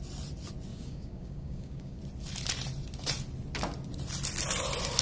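Small plastic bags of diamond painting drills being handled and sorted, with scattered crinkling rustles and light clicks that thicken near the end. A steady low hum runs underneath.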